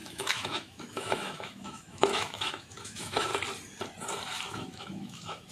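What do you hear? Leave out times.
A bare hand mixing raw fish steaks with wet ground onion paste and spices in a stainless steel bowl.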